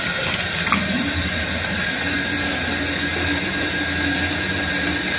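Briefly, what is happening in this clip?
Water running steadily from a tap in a thin stream into a sink.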